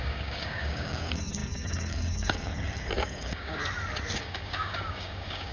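A low rumble on the microphone with a steady high whine over it, starting about half a second in and cutting off suddenly a little past halfway.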